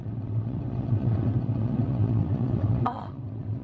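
Steady low motor hum, even and unbroken, with a brief higher sound about three seconds in.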